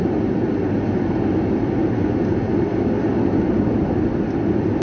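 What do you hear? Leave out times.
Steady road and engine noise inside a moving pickup truck's cabin.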